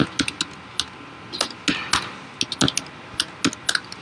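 Computer keyboard being typed: about fifteen separate key clicks in uneven short runs, as a word is keyed in.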